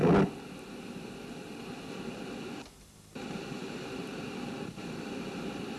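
Steady hiss and static from an old home tape recording, dropping out briefly about two and a half seconds in.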